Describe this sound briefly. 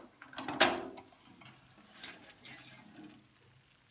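A glass baking dish being taken out of a wood-stove oven.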